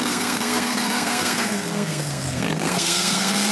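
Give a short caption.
Drag car engine revving hard, its pitch rising and falling.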